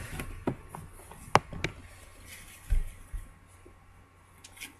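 Handling and movement noise close to the microphone: several sharp clicks and knocks, then two dull low thumps about three seconds in, growing quieter after.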